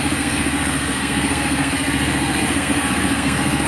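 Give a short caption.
Honda Astrea Grand's rebuilt 115cc single-cylinder four-stroke engine running through its stock muffler, idling with a few light throttle blips.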